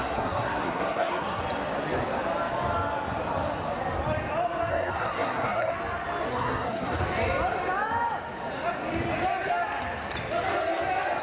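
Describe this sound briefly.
Basketball being dribbled and bounced on a wooden gym floor under many spectators' voices shouting, all echoing in a large hall.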